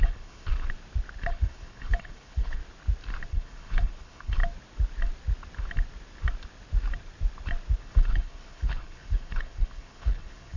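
Footsteps of a hiker walking on a gravel road, heard as a steady rhythm of dull low thumps with light crunching.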